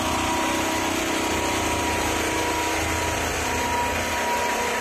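Engines of procession vehicles running steadily at close range, with a thin high tone that fades out and comes back about two-thirds of the way through.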